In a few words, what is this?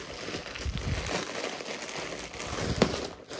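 plastic bag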